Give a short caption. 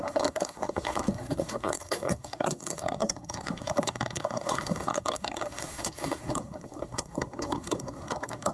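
Metallic clicking and rattling of a Toyota RAV4 rear seat's release cable and seat-frame hardware as the cable end is worked loose by hand.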